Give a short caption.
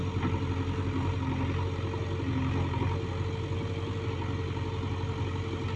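Diesel engines of a JCB 3DX backhoe loader and farm tractors running steadily.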